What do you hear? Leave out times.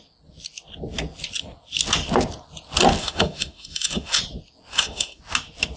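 Gloved hands fitting metal clamps back onto a diesel fuel filter element and its mount: a string of irregular light clicks, rattles and scrapes.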